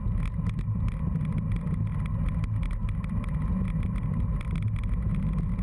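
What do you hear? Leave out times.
Loud, steady wind rumble on a bicycle-mounted camera's microphone at riding speed, mixed with road bike tyres rolling on a dirt road.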